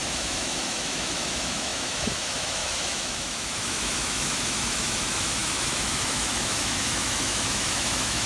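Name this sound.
waterfall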